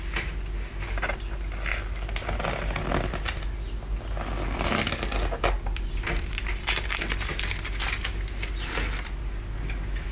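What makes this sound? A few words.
rustling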